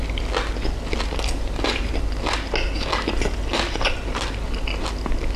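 Close-miked chewing of crispy fried Vietnamese pastry: irregular crisp crunches and wet mouth clicks, a few a second.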